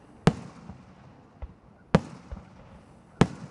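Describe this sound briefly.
Professional fireworks display.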